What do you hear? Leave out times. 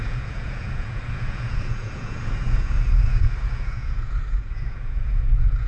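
Skis hissing and scraping over groomed snow while wind buffets the helmet camera's microphone, with a low rumble.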